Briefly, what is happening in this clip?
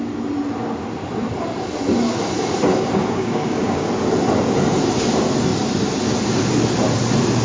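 Keihan 6000-series electric train pulling into a station and slowing to a stop alongside the platform.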